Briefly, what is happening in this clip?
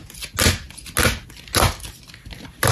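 About ten sharp hard clacks in an uneven series, some in quick pairs: rigid plastic card holders being handled, knocked together and set down on a desk.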